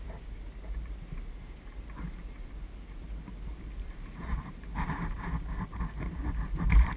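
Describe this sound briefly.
Child bike trailer rolling on asphalt behind a bicycle, heard from inside the trailer: a steady low rumble of the wheels and wind on the microphone, with frequent rattles and knocks from the trailer frame over bumps.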